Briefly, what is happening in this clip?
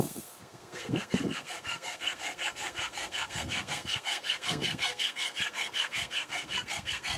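Belt grinder running with its abrasive belt sanding a knife's stabilized oak handle, a steady loud hiss.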